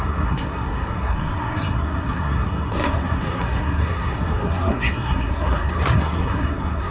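Steady low outdoor rumble, with scattered light clicks and one sharp knock about five and a half seconds in, from clothes and a plastic laundry basket being handled at a wooden table.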